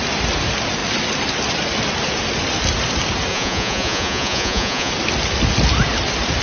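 Steady hiss of rushing water. A few low rumbles come through about three seconds in and again near the end.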